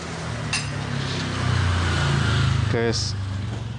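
A motor vehicle's engine passing close by, its low rumble swelling to a peak and then fading. A single sharp clink of dishes comes about a second in.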